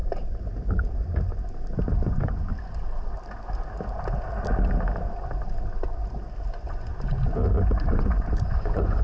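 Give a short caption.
Underwater noise picked up by an action camera in its housing on a speargun: a low, uneven rumble of water moving around the housing.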